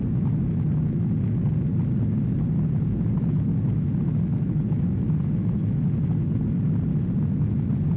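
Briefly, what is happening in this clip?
Boeing 737-800's CFM56-7B turbofan engines at takeoff thrust, heard from inside the cabin as a deep, dense rumble during the takeoff roll.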